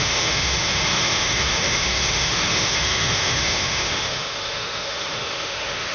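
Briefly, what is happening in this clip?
Motor-driven 3D-printed circular knitting machine running steadily, a continuous mechanical whir with a low hum.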